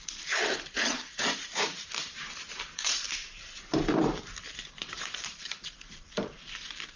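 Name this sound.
hands handling wiring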